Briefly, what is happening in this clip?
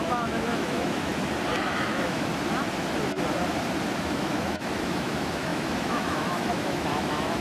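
A three-tiered waterfall and the rapids below it, a steady loud rush of falling water.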